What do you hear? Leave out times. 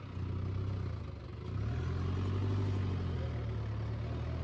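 Tractor diesel engine running steadily, heard from the driver's seat.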